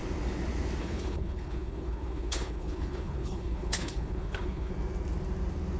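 Hand-hammered copper being worked: a few sharp, separate hammer blows on the copper, the clearest about two and a half seconds in and another about a second and a half later, over a steady low rumble.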